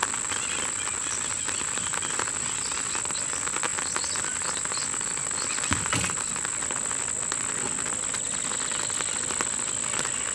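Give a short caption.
Steady rain pattering on the lake and bank.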